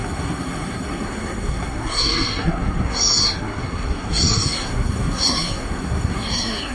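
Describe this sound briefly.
Young kitten meowing.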